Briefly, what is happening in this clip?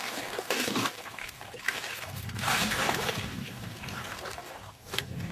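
Water splashing and churning at the surface in repeated surges as wels catfish tear at a floating dead carp.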